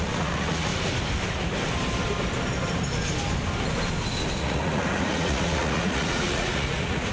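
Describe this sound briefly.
Container freight train's loaded flat wagons rolling past close by: a steady rumble with the clatter of wheels over the rail joints.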